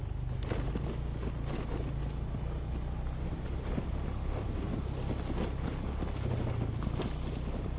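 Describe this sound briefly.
Motorcycle running steadily while being ridden over a rough, cracked concrete road: a constant low rumble, broken by frequent knocks and rattles from the bumps, a few of them louder.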